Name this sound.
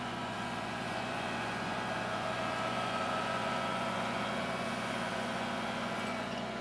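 tractor engine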